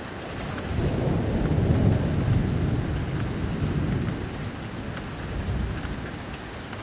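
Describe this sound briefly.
Steady rain falling, with thunder rumbling.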